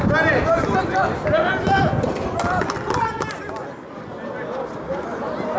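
Distant shouts and calls of players on a five-a-side football pitch, with a quick run of sharp knocks about two and a half seconds in from the ball being kicked; the calls die down near the end.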